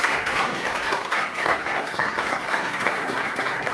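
A roomful of students applauding, many hands clapping at once.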